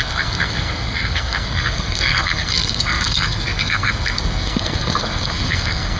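Several mallard ducks quacking in short calls, bunched most thickly about halfway through, over a low steady rumble.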